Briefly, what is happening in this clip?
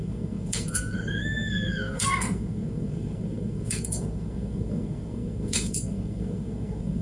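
Kitchen scissors cutting slashes into the tops of risen sourdough dough balls.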